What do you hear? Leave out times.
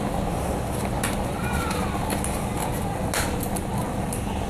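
Disposable rubber safety gloves being pulled onto the hands.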